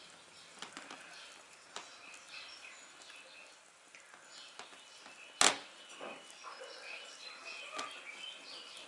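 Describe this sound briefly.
Fork stirring pizza dough batter in a ceramic bowl: faint scraping and light clinks.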